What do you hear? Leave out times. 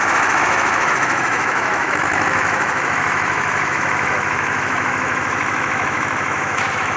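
A small farm tractor's engine running steadily as it pulls decorated wagons past at close range.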